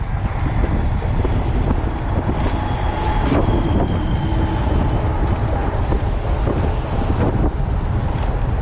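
Wind buffeting the microphone of a camera moving along with a cyclist, a loud, steady low rumble throughout.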